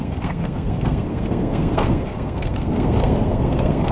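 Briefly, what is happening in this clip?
Mountain bike clattering down a rocky trail.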